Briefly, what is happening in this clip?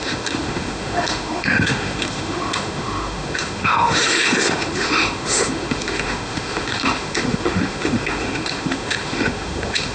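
A man biting and chewing meat off a braised chicken leg close to the microphone.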